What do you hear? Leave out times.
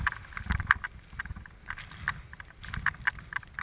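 Wind buffeting a helmet-mounted GoPro's microphone in uneven gusts, a low rumble broken by runs of rapid crackling clicks.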